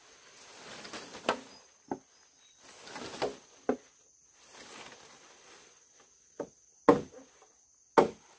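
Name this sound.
chopping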